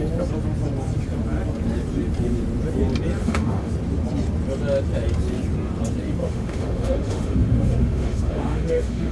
zürich 8 - zvv-fähre, abfahrt zürichhorn
zvv-fähre, abfahrt zürichhorn